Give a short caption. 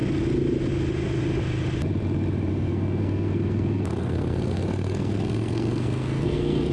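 Harley-Davidson V-twin motorcycle engine running on the road under a haze of wind noise. The engine note holds steady.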